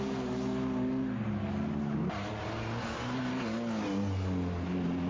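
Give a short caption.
A first-generation Škoda Fabia rally car's engine revving hard, its pitch repeatedly climbing and dropping through gear changes and throttle lifts, with tyres skidding as the car slides through corners. The sound cuts abruptly between several separate passes.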